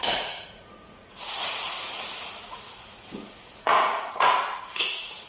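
Stainless steel frying pan knocking and clinking on a gas-stove grate: one sharp metallic knock just after the start, a soft hiss for about a second and a half, then three sharp clinks about half a second apart.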